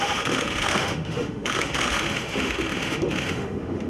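Many camera shutters firing in rapid bursts, a dense clatter of clicks that stops and restarts in short gaps, over faint voices.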